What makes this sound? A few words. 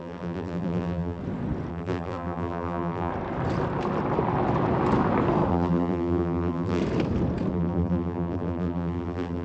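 road traffic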